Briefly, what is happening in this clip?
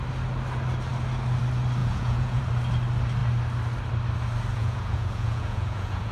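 A BNSF coal train's hopper cars roll past with a steady low rumble.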